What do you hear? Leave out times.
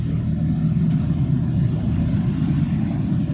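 Steady low rumble of road traffic, with vehicle engines rising and falling in pitch as they pass a few times.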